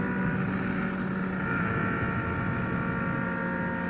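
Sport-bike inline-four engines running steadily at cruising speed: a 2003 Honda CBR600RR with a second sport bike riding alongside.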